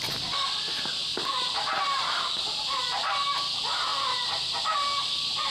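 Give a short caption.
A steady high-pitched insect chorus runs throughout.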